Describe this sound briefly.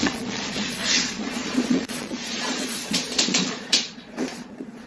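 Soft rustling and shuffling of a person getting down onto the floor in a small room, with a few light knocks scattered through.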